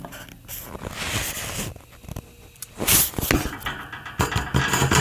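Rustling and scattered sharp clicks and light knocks, busiest in the second half, from kittens moving about on newspaper lining a wire crate.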